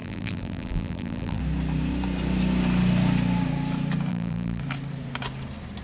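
The low hum of a passing vehicle's engine rises, peaks about halfway through and fades away. Over it come a few faint clicks from a small hand screwdriver turning screws into a laptop drive caddy.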